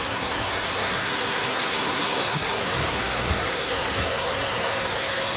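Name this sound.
vacuum cleaner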